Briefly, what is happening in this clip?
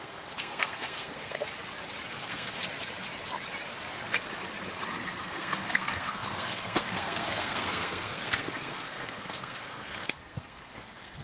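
Shallow stream rushing and splashing over rock ledges and small cascades.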